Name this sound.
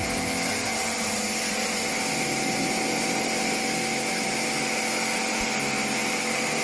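pressure washer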